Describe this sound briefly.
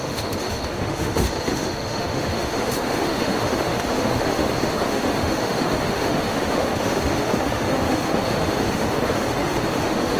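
Steady rain hiss at a forest campsite at night, with a night chorus over it: a steady high trill and a pulsing high chirp.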